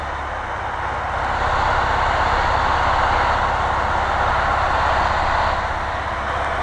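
Cessna 150's Continental O-200 four-cylinder engine and propeller droning steadily, with wind rush, in flight on the landing approach with carburettor heat on. The level dips slightly about half a second in and builds back up.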